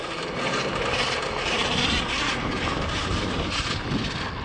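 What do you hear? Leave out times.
Custom electric pit bike with a QS Motor 2000 W mid-drive and chain final drive, ridden over a rough dirt and wood-chip trail: a steady rumble of knobby tyres and chain over the bumpy ground, with many small knocks and a faint whine from the drive now and then.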